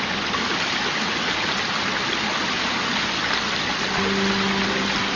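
Mountain stream pouring over a low rock ledge in a thin sheet and running between boulders: a steady rush of water.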